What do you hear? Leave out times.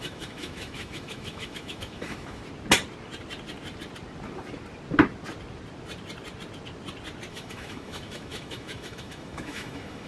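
Stripping knife pulling hair from a West Highland White Terrier's back coat in hand-stripping.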